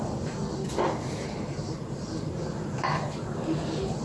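Three brief, light knocks of kitchen utensils being handled at the worktop, about a second in, about three seconds in and near the end, as minced meat is spooned out with a wooden spoon.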